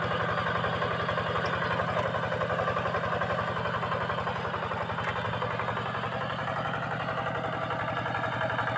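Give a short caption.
Single-cylinder diesel engine of a two-wheel hand tractor running steadily with a fast, even chugging beat as it pulls a rake harrow through dry soil.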